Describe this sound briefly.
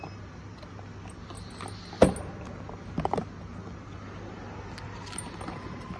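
Automatic box labeling machine running with a steady low hum, with scattered knocks and clicks as cardboard boxes are handled.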